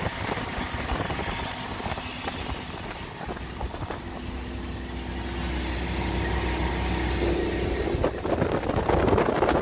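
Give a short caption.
Ebbtide 2600 SL bow rider's sterndrive engine running steadily at cruising speed under way.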